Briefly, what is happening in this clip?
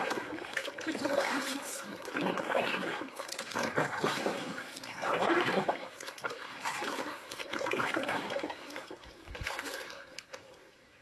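Canoe paddle strokes on calm water.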